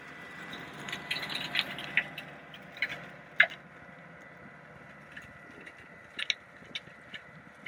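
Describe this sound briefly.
Tractor-driven Griffith Jungle Buster chain slasher running while cutting gorse and rushes.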